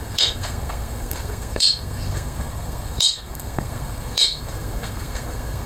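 Timneh African grey parrot making sharp clicks with its beak and tongue, four single clicks a little over a second apart.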